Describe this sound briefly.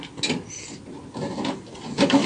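West Highland white terrier sniffing around a patio lounger, with scattered knocks and rubbing against the lounger and wooden decking.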